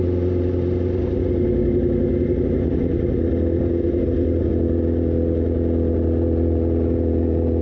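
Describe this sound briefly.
Motorcycle engine and exhaust heard from the rider's seat at low town speed.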